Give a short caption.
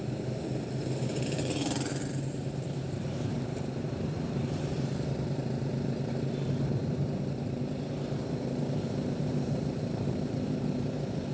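Engine of the vehicle carrying the recorder running steadily while travelling along a road, with road noise throughout.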